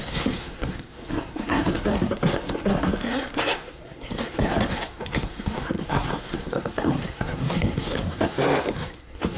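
A cardboard box and its paper being opened by hand: rustling, tearing and scattered knocks and scrapes at irregular moments.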